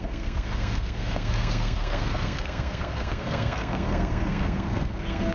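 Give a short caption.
GWM Cannon ute's diesel engine running with a steady low rumble as the ute sits and moves slowly on the dirt track.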